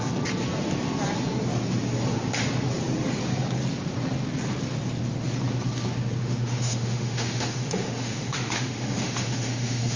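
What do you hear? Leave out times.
Shopping cart rolling along a store aisle, a steady rolling rattle over a constant low hum, with a few sharp clicks and knocks from the cart and its load.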